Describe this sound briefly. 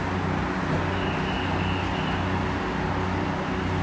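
Steady road traffic noise with a continuous low engine hum, slowly getting a little quieter.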